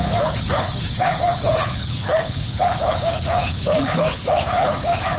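Small dogs yipping, a string of short high yips about two or three a second.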